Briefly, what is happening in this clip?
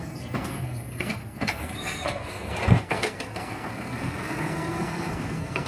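Waste Management automated side-loader garbage truck at work: its engine's pitch rises and falls several times as it drives the lifting arm, with repeated clanks and bangs from the arm and the carts being dumped.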